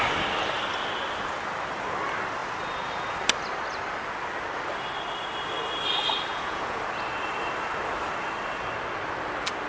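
Steady outdoor rumble and hiss of road traffic and a distant train running away down the line. There is a sharp click about three and a half seconds in and a brief cluster of faint high tones about six seconds in.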